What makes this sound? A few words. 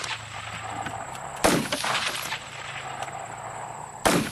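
rifle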